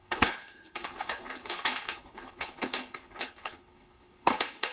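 Metal tool case being shut. The lid closes with a sharp clack about half a second in, followed by a run of rattling clicks as the case is handled and two sharp clicks near the end.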